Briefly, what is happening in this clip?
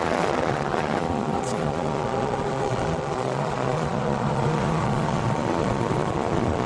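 Buggy engine running steadily while driving.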